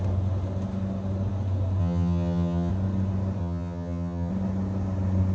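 Kubota DC70 Plus combine harvester's diesel engine running steadily with a low hum as it cuts flattened rice.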